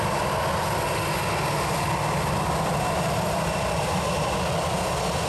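Southwest Boeing 737's jet engines running steadily as it taxis close by: a loud, even rush with a faint high whine held over it.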